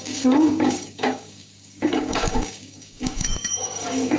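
A metal spatula scraping in short strokes under the edge of a dosa on a hot pan, loosening it for turning, with oil sizzling faintly underneath.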